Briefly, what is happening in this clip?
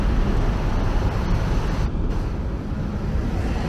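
Street traffic noise.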